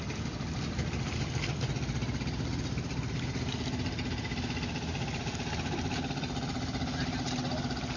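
Boat engine running steadily at low speed, with a second steady tone joining about halfway through.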